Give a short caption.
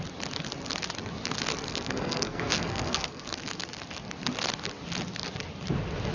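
Heavy rain.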